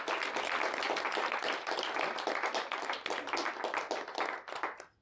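Audience applauding a performer's entrance, the clapping dying away near the end.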